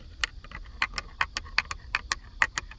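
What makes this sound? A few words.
spoon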